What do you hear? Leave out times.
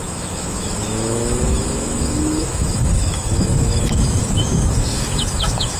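Steady high-pitched drone of insects in summer grass, with gusts of low rumble from wind on the microphone.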